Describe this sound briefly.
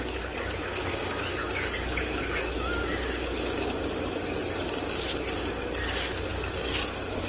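Steady high chirring of insects in rural grassland, with a few short bird calls.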